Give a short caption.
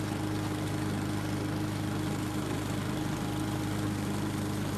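Honda walk-behind lawn mower engine running steadily under load as the mower cuts through grass and fallen leaves.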